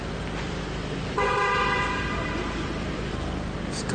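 A car horn sounds once, about one and a half seconds in, lasting about a second and fading out, over a steady low hum.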